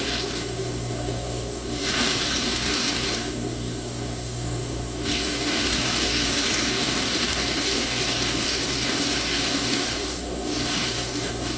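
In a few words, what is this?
sewing machine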